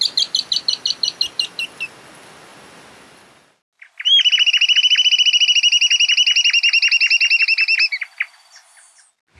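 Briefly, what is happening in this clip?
Several birds singing in turn.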